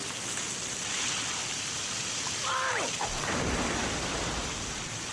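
Fire hose gushing a steady stream of water, a continuous rushing spray. About two and a half seconds in, a brief falling pitched sound cuts across it, followed by a short low rumble.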